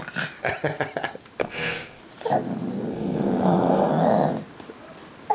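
Lion roar played from a children's sound toy's small speaker: a rough growl of about two seconds, starting about two and a half seconds in and cutting off abruptly. A few sharp clicks come about half a second in.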